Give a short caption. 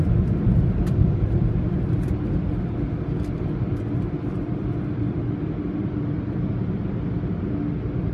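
Car wash dryer blowers and tunnel machinery heard through the car's closed cabin.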